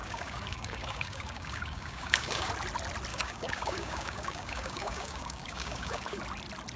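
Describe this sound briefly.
River water running over a shallow riffle close by, a steady rushing and babbling with many small splashes and one sharper splash later on.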